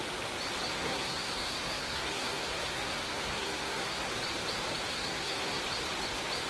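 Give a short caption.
Steady rush of flowing water from a jungle stream and water spraying down from bamboo tubes as artificial rain.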